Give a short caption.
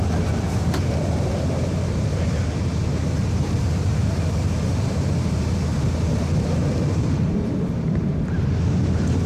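A limousine's engine idling with a steady low rumble, and a few sharp clicks scattered through it.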